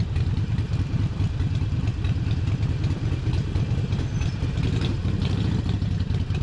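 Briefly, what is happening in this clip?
Harley-Davidson Forty-Eight XL1200X's 1200 cc air-cooled V-twin running through a Vance & Hines full exhaust system: a low, steady engine note with a few short clicks.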